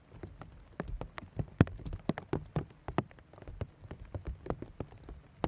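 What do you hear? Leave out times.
Rain falling steadily.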